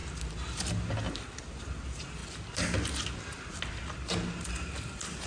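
White slime squished, folded and stretched by hand, giving scattered sharp clicks and pops. The loudest comes about halfway through, with a few smaller ones after it.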